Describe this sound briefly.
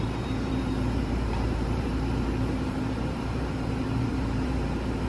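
An EMU3000 electric express train standing at the platform with a steady equipment hum.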